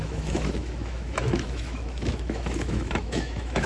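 Hands rummaging through a large plastic bin of secondhand goods: items shifted and knocked together in scattered clatters and rustles, with a cluster of knocks near the end. A steady low hum runs underneath.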